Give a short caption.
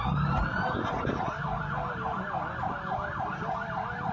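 Police car sirens in rapid yelp throughout.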